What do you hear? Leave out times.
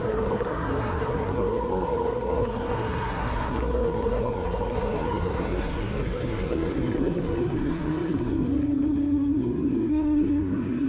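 Kawasaki ZX-6R inline-four engine at high revs. Its pitch climbs in steps with brief dips at gear changes.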